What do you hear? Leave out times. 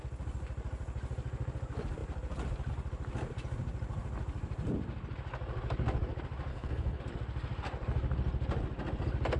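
Small motorbike engine running steadily at low speed down a rough, rocky dirt track, with scattered knocks and rattles as the bike jolts over the stones.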